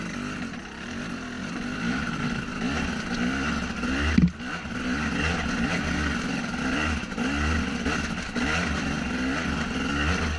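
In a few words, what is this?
dirt bike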